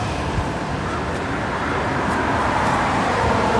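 Steady outdoor background noise of distant road traffic, with one faint tap about half a second in.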